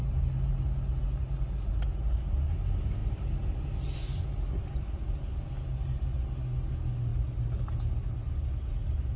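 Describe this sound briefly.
Steady low rumble of a pickup truck's engine and tyres heard from inside the cab while driving on a snowy road.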